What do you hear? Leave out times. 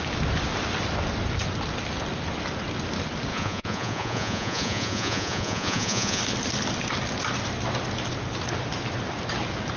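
Ice shedding from ice-coated tree branches as it thaws: a steady rain-like patter of many small ticks as pieces fall onto snow and roofs.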